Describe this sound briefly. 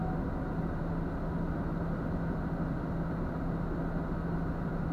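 Diesel engine idling steadily, a low, even drone heard from inside a truck cab.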